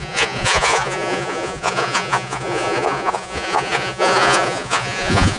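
A sharp crack right at the start, then a string of light clicks and knocks at irregular intervals from the rifle and gear being handled against a plywood barrier. Near the end a heavier rustling starts as the shooter begins to move.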